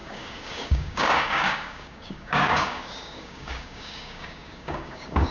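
Several separate knocks and thumps, the sharpest and loudest about two and a half seconds in, like a door or drawer being opened and shut.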